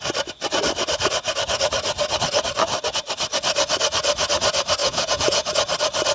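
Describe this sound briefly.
Rapid, even rasping strokes of food being grated on a flat metal hand grater into a stainless steel bowl, broken by a few short pauses.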